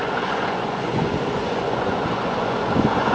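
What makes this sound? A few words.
diesel locomotive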